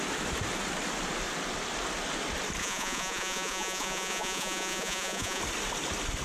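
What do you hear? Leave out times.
Sea water washing and lapping against shoreline rocks: a steady rushing noise, with occasional short low thumps.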